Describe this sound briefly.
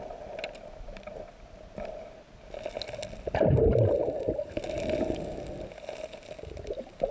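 River water heard underwater, a steady gurgling rush, with several knocks and scrapes of stones and gravel being shifted by a gloved hand on the riverbed.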